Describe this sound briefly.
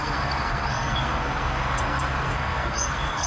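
Outdoor ambience.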